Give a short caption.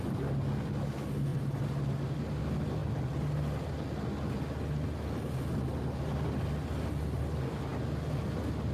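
A boat's engine running with a steady low hum, under wind buffeting the microphone and water noise.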